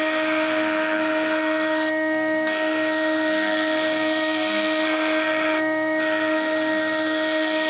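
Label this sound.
jointer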